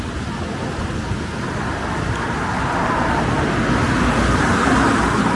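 City road traffic beside the sidewalk: a steady rumble of cars, growing louder around the middle as a car drives past.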